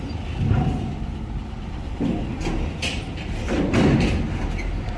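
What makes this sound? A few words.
truck engine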